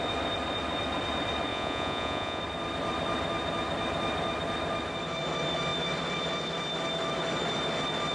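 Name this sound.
diesel locomotive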